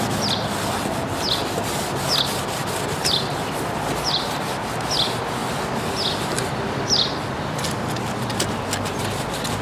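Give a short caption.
A lemon half coated in baking soda rubbed back and forth over a cloudy plastic headlight lens, a steady scrubbing rub.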